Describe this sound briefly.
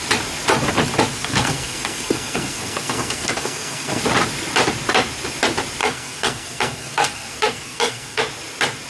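Machete chopping into a bamboo pole.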